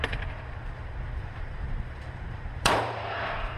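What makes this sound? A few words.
pistol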